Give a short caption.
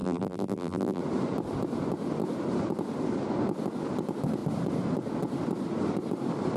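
Fireworks going off.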